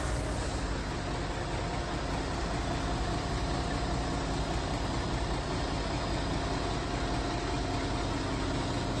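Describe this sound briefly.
Scania R480's inline-six diesel engine idling steadily.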